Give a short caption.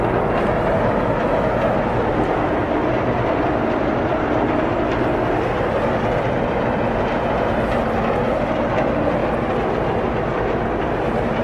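Steady, even rumble of heavy machinery passing close by, with no pauses or changes in level.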